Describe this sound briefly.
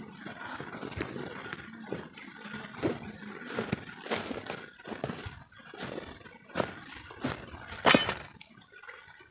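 Footsteps and rustling in grass, faint short knocks scattered through, over a steady high-pitched background whine.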